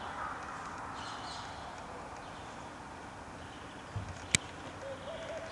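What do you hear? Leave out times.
Hooded crows cawing, single harsh caws spaced out.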